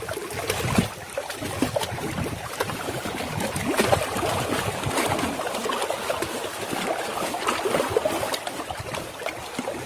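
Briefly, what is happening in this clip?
Small waves lapping and splashing against shoreline rocks, a steady uneven wash of water.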